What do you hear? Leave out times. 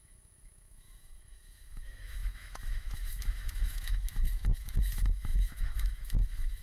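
Footsteps through dry leaf litter with a loud, uneven low rumble of wind and jolting on a head-mounted camera's microphone.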